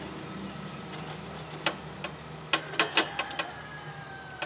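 A few scattered sharp clicks and knocks of a new ground drive belt being threaded by hand around the pulleys and metal brackets under a lawn tractor, over a steady low background hum.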